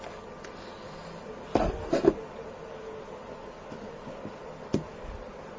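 A cardboard smartphone box and its inner tray being handled on a wooden table: a quick cluster of knocks about two seconds in and a single tap near five seconds, over a steady background hiss.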